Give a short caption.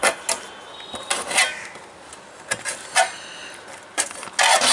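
Kitchen knife cutting boiled goat intestine on a metal plate.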